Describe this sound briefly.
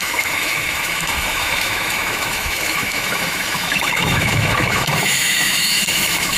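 Scuba diver breathing through a regulator underwater.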